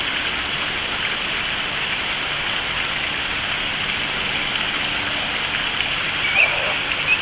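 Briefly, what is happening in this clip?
Steady, even outdoor hiss picked up by the nest camera's microphone.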